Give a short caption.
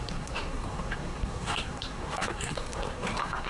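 Mouth sounds of someone biting into and chewing slabs of peeled aloe vera gel: a steady run of irregular sharp clicks and crunches.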